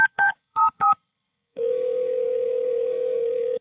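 Telephone touch-tone dialing: four quick keypress beeps, each a pair of tones, then one steady tone lasting about two seconds, the ringback of the call going through.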